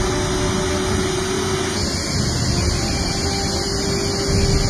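B-1B Lancer's General Electric F101 turbofan engines running on the ground: a steady rushing jet noise with a faint steady hum underneath, its hiss growing brighter about halfway through.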